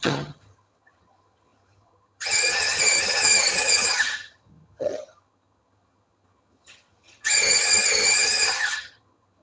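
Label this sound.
pencil sharpener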